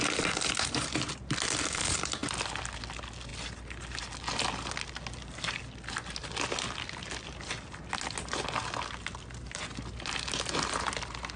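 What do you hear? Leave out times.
White slime mixed with pearl beads being squeezed, folded and stretched by hand, giving a dense run of small wet clicks and crackles.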